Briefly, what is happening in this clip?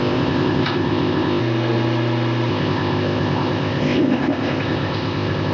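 A steady low mechanical hum holds level throughout.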